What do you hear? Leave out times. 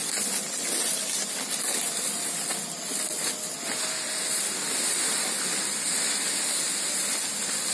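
Cut grass and leafy plants rustling, with irregular crackles, as they are gathered and bundled by hand.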